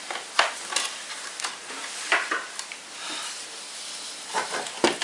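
Microfiber cloth rubbing and wiping inside a projector's plastic housing, with a few light clicks and taps of plastic parts, a little busier near the end.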